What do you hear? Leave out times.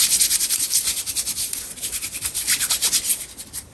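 Hands rubbing together with alcohol hand rub.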